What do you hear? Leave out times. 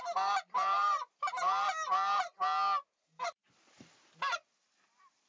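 Goose honks and clucks, loud and close.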